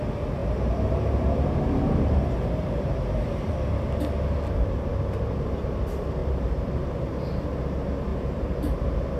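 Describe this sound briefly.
Cabin sound of a New Flyer Xcelsior XD60 articulated diesel bus under way: a steady low drivetrain drone with a steady hum.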